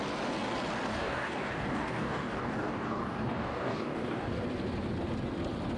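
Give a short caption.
Belanger FreeStyler automatic car wash spraying water over the car, heard from inside the cabin as a loud, steady rush.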